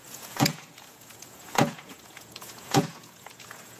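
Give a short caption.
Large camp knife with a 13-inch ATS-34 steel blade chopping into a piece of very hard, dense locust wood.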